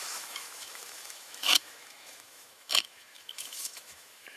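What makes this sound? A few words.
digging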